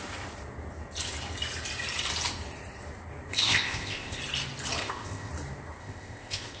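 Water being poured into a cooking pot of fried chicken bones and vegetables, splashing unevenly, with a brief louder splash about three seconds in.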